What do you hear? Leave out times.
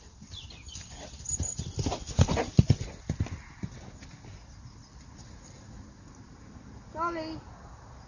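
A pony's hooves thudding on grass turf as it canters loose around the field.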